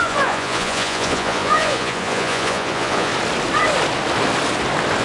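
Steady rush of a shallow river running over stones, with people wading through it.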